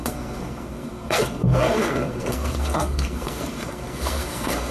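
A person's sudden, explosive burst of breath like a sneeze, about one and a half seconds in, with a few small clothing rustles and clicks around it.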